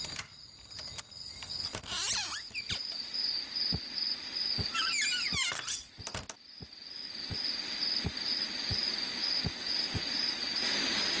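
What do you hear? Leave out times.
Steady high chirring of night insects.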